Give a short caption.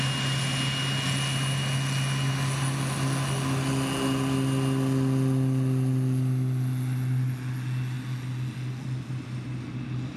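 Pilatus PC-6 Porter's engine and propeller building up for take-off.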